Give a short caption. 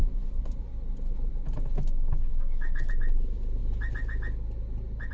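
A car's reverse horn chirping.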